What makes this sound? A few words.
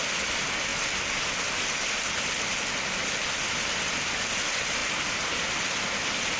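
water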